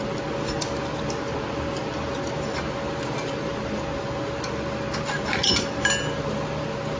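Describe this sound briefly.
Harley-Davidson Shovelhead clutch plates, the metal steels and friction discs, clinking and clacking as they are slid off the clutch hub studs and handled. The clicks are scattered.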